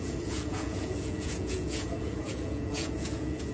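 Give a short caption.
Plastic-gloved hands scooping and pressing raw beef-mince kebab mixture into patties: plastic gloves crinkling.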